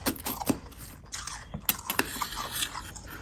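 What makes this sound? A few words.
chewing ice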